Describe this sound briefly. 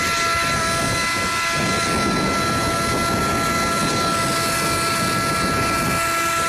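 Lawn mower engine running hard through very tall, overgrown grass.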